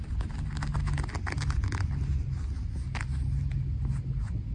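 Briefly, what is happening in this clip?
Close rustling and soft clicks of a kitten moving and nuzzling against a cat's fur and the blanket beneath, over a low rumble that comes and goes in short stretches.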